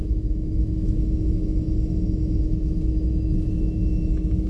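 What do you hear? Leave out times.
Cabin sound of a Fokker 70 taxiing, heard beside its rear-mounted Rolls-Royce Tay turbofan at idle. A steady engine hum holds one pitch over a constant low rumble.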